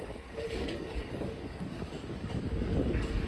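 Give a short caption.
Amtrak Cascades passenger train rolling past close by.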